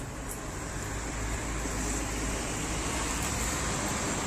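Street traffic noise: a steady low rumble of road vehicles, growing a little louder about a second in.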